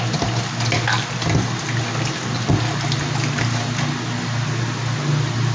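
Hand squishing and kneading thin beef slices in a wet egg-and-flour marinade in a bowl: faint wet squelching, with a few sharp clicks against the bowl in the first three seconds.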